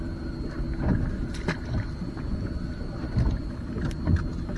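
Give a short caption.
Wind rumble on the microphone aboard a small anchored boat.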